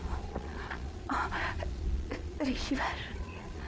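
A person's voice: a few short, soft utterances over a steady low hum.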